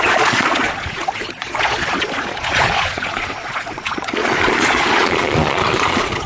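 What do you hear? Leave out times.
Catfish splashing and thrashing at the water's surface as they feed on floating pellets.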